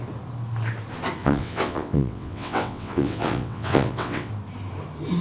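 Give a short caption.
Timber floorboards being handled and laid down, giving an irregular run of about a dozen sharp wooden knocks and clacks as board meets board and floor.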